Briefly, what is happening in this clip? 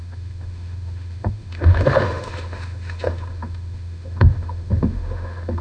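Water splashing, with sharp knocks and clicks on a plastic sit-on-top kayak's hull, as a smooth-hound is hand-lined alongside and lifted aboard.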